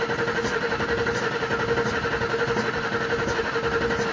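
Ford Explorer engine being cranked over by the starter without firing, accelerator held to the floor, for a compression test. It makes a steady whirring cranking sound.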